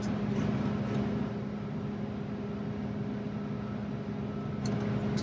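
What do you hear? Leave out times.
John Deere 70 Series combine engine running steadily at high idle, heard from inside the cab.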